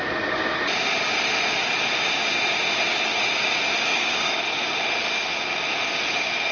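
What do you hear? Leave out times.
F-35A Lightning II's F135 turbofan running at low power while taxiing and parking: a steady rushing noise with a high-pitched whine. The whine's pitch jumps abruptly a few times.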